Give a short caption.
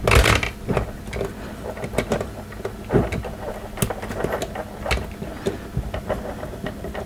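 A 3/16 nut driver backing screws out of a GM Delco car radio's sheet-metal chassis: scattered light metallic clicks and scrapes.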